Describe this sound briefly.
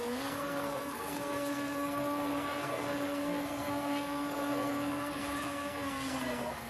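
Thunder Tiger Desperado 48-inch electric RC catamaran running on the water.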